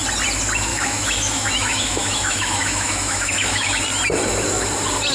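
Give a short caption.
Roadside forest ambience.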